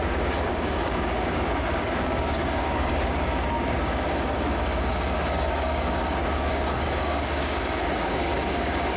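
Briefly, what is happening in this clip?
Slow-moving diesel-hauled train passing.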